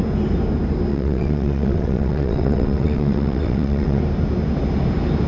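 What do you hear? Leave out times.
Cabin noise inside a moving Taiwan Railway EMU700-series electric local train (EMU729+EMU730): a steady rumble of wheels on rails at running speed, with a faint steady high-pitched whine.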